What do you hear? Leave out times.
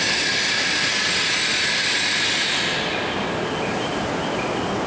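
E5 series Shinkansen coupled to an E6 series set, running slowly past the platform.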